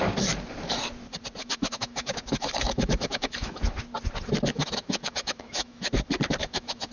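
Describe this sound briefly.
Paintbrush bristles stroking paint onto a wooden cabinet door.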